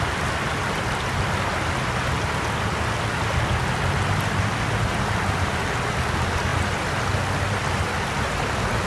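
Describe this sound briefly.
Shallow creek water flowing steadily over and around rocks, an even rush with no change.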